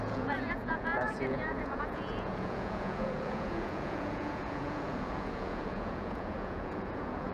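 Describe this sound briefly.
Indistinct voices of several people talking at once, over a steady low background rumble.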